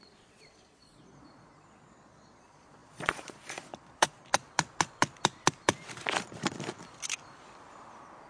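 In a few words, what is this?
forest ambience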